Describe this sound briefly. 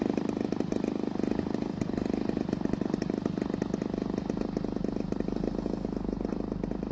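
Gasoline engine of a large radio-controlled MiG-3 model running steadily with its propeller turning.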